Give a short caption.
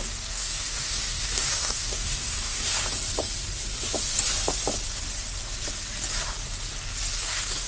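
Masala-coated chicken pieces sizzling as they are dry-fried in a kadai, with a metal spatula scraping and clicking against the pan at irregular moments as the chicken is stirred.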